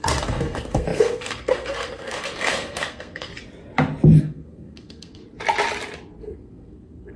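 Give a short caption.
A plastic tumbler's lid being twisted and pulled off.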